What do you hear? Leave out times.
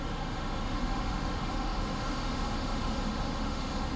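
Tour bus engine running steadily with an even, unchanging hum.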